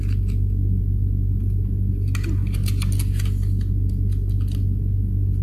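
Small clicks and scrapes of a coat-hanger wire hook poking about inside a Fujica AX-3 film camera body, trying to catch a latch; a quick flurry of clicks comes about two seconds in. A steady low hum runs underneath.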